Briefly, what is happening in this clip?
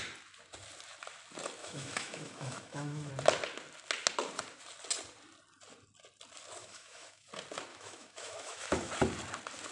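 Black plastic parcel wrapping crinkling and tearing as it is cut with scissors and pulled open, in irregular rustling bursts.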